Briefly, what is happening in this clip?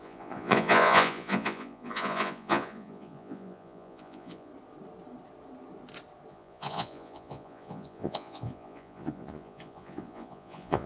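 Small metallic clicks and taps as stainless steel bolts and washers are threaded in by hand to fasten the TPI intake runners.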